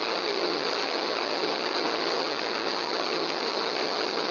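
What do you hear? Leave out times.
Steady AM radio static from a Retekess V115 portable receiver tuned to 1080 kHz: an even hiss and crackle.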